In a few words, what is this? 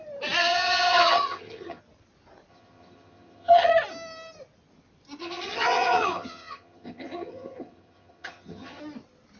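goat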